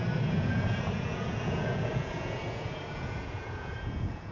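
Manchester Metrolink M5000 (Bombardier Flexity Swift) tram passing close by, its wheels rumbling on the rails under several thin whining tones from the electric traction equipment. The rumble fades after about two seconds as the tram draws away.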